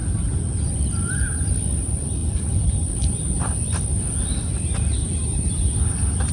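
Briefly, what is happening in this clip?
Wetland ambience.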